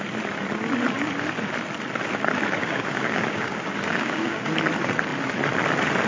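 Heavy typhoon rain falling on a plastic tarpaulin held overhead: a steady hiss with many scattered drop ticks.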